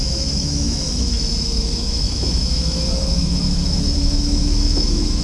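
Interior running noise of a LiAZ 5292.22 city bus driving along: a steady low rumble with a faint drivetrain hum that rises and falls in pitch as the bus changes speed.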